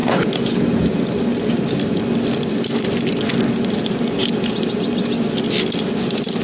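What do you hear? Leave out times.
Metal buckle and D-ring on a leather belt collar jingling and clicking now and then as hands wind and pull braided nylon cord through the collar, over a steady low hum.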